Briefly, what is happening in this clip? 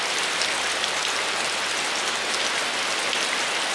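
Heavy rain falling: a steady, dense hiss with scattered sharper splats of individual drops.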